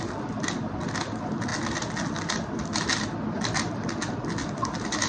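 An X-Man Tornado V3 M 3x3 speed cube being turned rapidly during a speedsolve: quick flurries of plastic clicks from the layers, densest near the end.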